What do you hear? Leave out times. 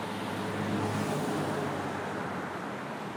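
Steady rushing of the Connecticut River in flood, fast water pouring under the bridge and over the dam.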